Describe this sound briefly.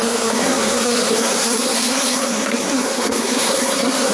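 A swarm of honey bees buzzing steadily in a dense, continuous hum as they crowd into the entrance of a wooden hive box after being smoked.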